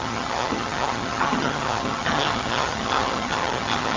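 Steady low hum of gym room noise, with a few faint, short vocal sounds from a man straining through a leg extension set.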